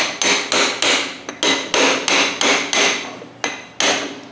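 Hammer striking a brass punch in quick repeated blows, about three a second with a short pause near the end, each hit ringing metallically. The punch is driving the outer CV joint off its axle shaft past the retaining snap ring.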